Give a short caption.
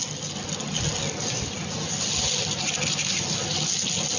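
Thin plastic food gloves crinkling and rustling as hands rub spiced oil onto eggplant slices, an irregular crackly patter with small clicks.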